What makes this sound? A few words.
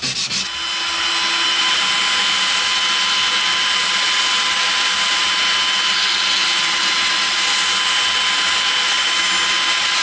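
rotary tool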